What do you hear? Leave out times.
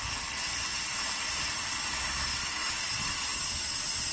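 Electric angle grinder cutting into a masonry step.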